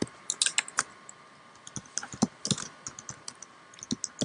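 Computer keyboard typing: faint, irregular runs of key clicks with a short pause in the middle.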